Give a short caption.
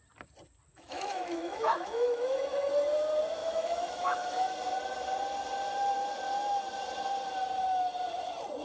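Zip line trolley rolling down the steel cable.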